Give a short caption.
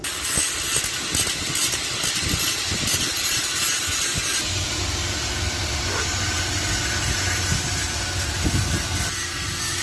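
Handheld electric angle grinder grinding into the concrete at the foot of a wall, a harsh steady grinding hiss with a thin high whine.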